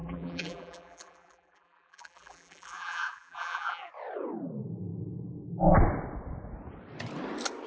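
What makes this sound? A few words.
shotgun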